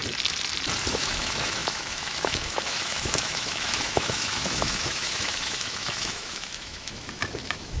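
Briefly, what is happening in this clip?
Food sizzling in a frying pan on a small camp stove.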